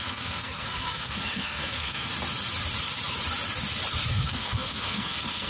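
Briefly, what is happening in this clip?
Steaks sizzling on the grate of a charcoal grill over open flames.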